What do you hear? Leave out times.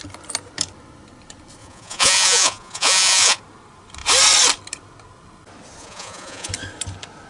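Small metal and plastic parts of a diecast toy car being handled and pried apart: scattered light clicks and knocks.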